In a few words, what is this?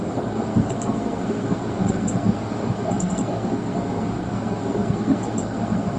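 computer mouse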